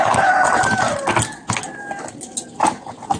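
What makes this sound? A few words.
rooster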